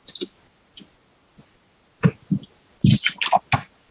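Computer mouse clicks: a couple of soft clicks near the start, then a quick run of louder clicks and knocks in the second half.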